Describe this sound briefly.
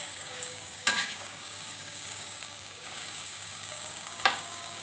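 Sliced jengkol frying in spice paste in a metal wok, sizzling steadily.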